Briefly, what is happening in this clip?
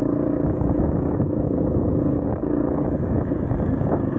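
SWM RS500R enduro motorcycle's single-cylinder four-stroke engine running under way at fairly steady revs.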